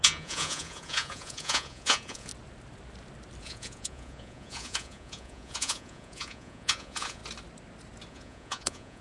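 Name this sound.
wood fire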